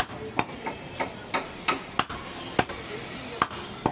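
Butcher's knife chopping goat meat on a wooden tree-stump block: about ten sharp knocks at an uneven pace, two or three a second.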